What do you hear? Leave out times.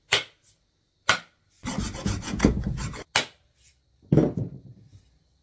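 Hand tools working a wooden axe handle.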